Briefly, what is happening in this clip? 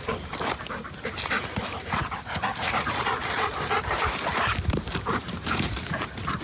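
A dog panting close by.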